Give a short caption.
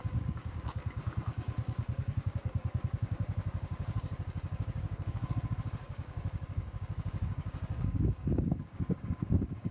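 Royal Enfield Thunderbird 350's air-cooled single-cylinder engine running at low revs on the move, a quick, even beat of exhaust pulses.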